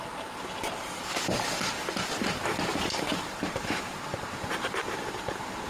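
Irregular small clicks and knocks of handling noise close to the microphone, loudest in the middle, over a faint steady hum from the lit twin-tube 20 W fluorescent fixture.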